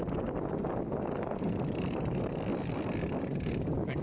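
Fishing reel being cranked: rapid ratchet clicking for the first second or so, then a thinner steady whir, over a steady low rumble.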